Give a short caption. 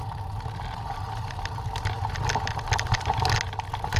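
Mountain bike ridden over a stony dirt trail: steady tyre and riding noise with a low rumble, and frequent sharp clicks and rattles from the bike jolting over stones.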